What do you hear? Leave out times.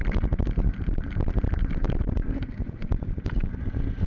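Onboard sound of a racing minibike's engine running hard under throttle, with heavy wind buffeting on the camera microphone.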